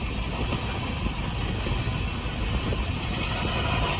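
Union Pacific empty coal train's cars rolling steadily through a road crossing, a continuous low rumble heard from inside a car.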